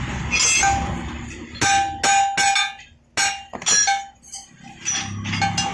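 Irregular sharp metal-on-metal clinks, about ten in all, as the hot iron bar and smithing tools knock against the steel forming plate; several strikes ring on briefly with a clear tone.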